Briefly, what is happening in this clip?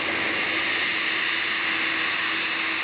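Jet aircraft turbine running steadily: a loud, constant high whine over a lower steady hum and rushing noise, with no change in pitch.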